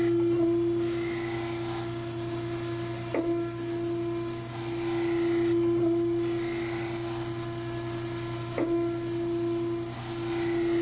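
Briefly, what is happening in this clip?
Surface grinder wheel grinding a cast iron prism under flood coolant, on a pass taking a couple of thousandths, with the spindle humming steadily.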